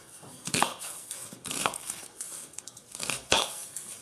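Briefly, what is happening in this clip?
An onion is peeled by hand, its dry papery skin giving faint crackles.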